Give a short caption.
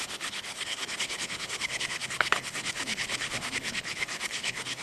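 A serrated knife cutting an onion, with scattered knocks of the blade on a wooden cutting board.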